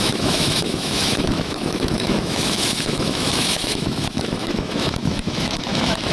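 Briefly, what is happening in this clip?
Firecrackers packed into a burning Ravana effigy going off in a dense, unbroken barrage: many sharp bangs over continuous crackling.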